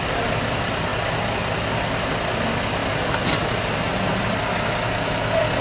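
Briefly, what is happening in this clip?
Steady vehicle engine noise with a constant low hum, and faint voices now and then.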